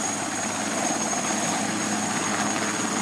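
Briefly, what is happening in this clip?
Aérospatiale Puma HC.1 helicopter lifting off and hovering: the twin turboshaft engines run at take-off power.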